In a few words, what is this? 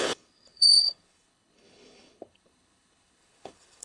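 spray can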